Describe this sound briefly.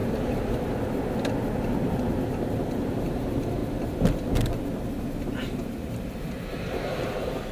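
Steady engine and road rumble of a moving car, heard inside its cabin.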